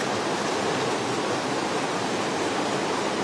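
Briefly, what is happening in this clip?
Loud, steady rushing of river water.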